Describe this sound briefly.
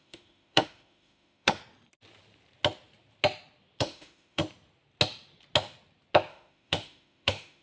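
Machete chopping wood against a weathered, partly rotten log.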